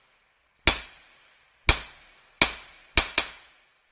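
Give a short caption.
Smith & Wesson M&P 2.0 pistol firing eleven shots, each with a short ringing echo.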